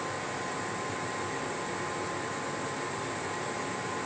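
Laser engraving machine running as it engraves a wooden sheet: a steady rushing air noise with a thin, steady whine.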